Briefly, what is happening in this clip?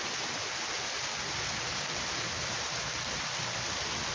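Heavy rain pouring steadily, a constant even hiss.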